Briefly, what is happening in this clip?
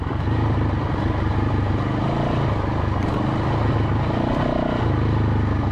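Off-road motorcycle engine running at low trail speed.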